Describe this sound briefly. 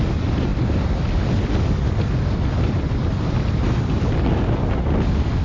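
Steady wind rushing and buffeting over the microphone of a camera on a car moving at road speed, with road noise underneath.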